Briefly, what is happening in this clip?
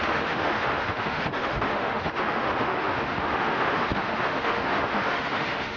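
Steady wind noise buffeting the microphone, mixed with water rushing past the hull of a rigid inflatable boat running at high speed.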